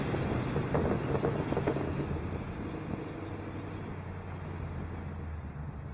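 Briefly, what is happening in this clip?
Car engine and road noise while driving, with some wind on the microphone.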